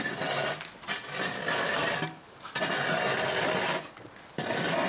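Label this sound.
moose chewing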